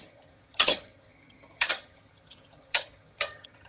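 A few sharp, quiet clicks from computer input, some in close pairs, spaced roughly a second apart, as the 3D view is clicked and navigated.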